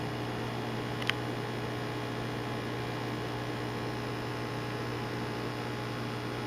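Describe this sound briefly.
Steady electrical hum from running aquarium equipment, with many even tones over a low drone.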